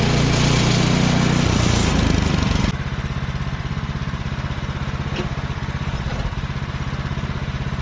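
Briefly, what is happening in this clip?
The 14 hp gas engine of a Woodland Mills HM126 portable bandsaw mill runs steadily under load as the band blade cuts through a cedar log. The sound shifts abruptly a few times.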